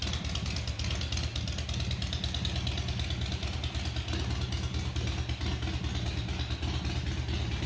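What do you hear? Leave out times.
Harley-Davidson Dyna Low Rider's Twin Cam 103 V-twin being started.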